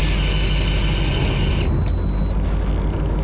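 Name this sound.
boat engine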